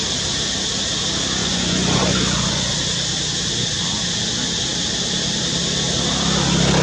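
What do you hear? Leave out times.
Outdoor background with a low engine hum that swells and fades several times, like vehicles passing, over a steady hiss. Brief high squeaks come in near the later part.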